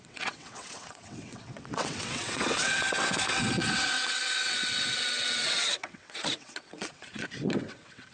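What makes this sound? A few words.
cordless drill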